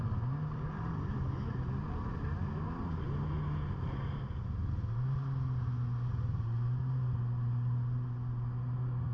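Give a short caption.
Jet ski engine running hard, its pitch rising and falling again and again as the throttle is worked, under the rush of wind and water spray.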